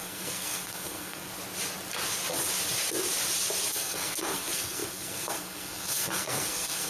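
Golden retriever puppy tussling with its padded fabric bed on a wooden floor: the bed rustling and scraping as it is pulled about, with scattered sharp taps and knocks of paws on the boards, starting about two seconds in.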